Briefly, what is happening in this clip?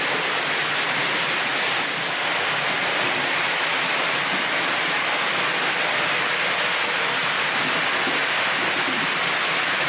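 HO-scale Märklin model trains running past on the layout: a steady, dense rushing rattle of wheels on the metal track.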